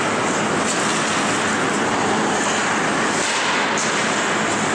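Ice hockey play in an indoor rink: a steady, loud hiss of skates on the ice and arena noise, with a few short sharp scrapes or clicks about one, three and a half, and four seconds in.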